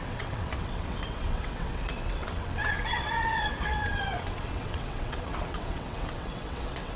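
A rooster crows once, about two and a half seconds in: a single call of under two seconds that drops in pitch at its end.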